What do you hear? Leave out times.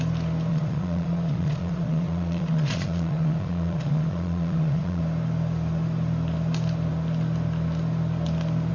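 A steady low hum runs throughout, with scattered crinkles and clicks as a foil-and-paper dressing packet is handled and opened.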